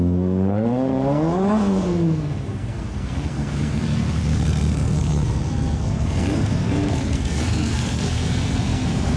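Engines of open-wheel single-seater race cars driving slowly past. One revs up and drops back about one and a half seconds in, then the engines run steadily with a short blip around the middle.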